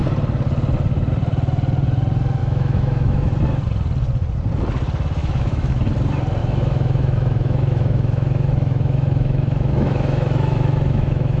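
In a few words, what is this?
vehicle engine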